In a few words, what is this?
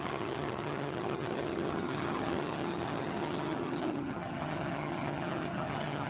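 race cars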